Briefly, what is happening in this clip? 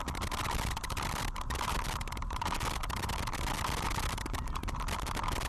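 Loud, steady rush of wind and rolling rattle on the microphone of a camera riding a mountain bike fast down a gravel track.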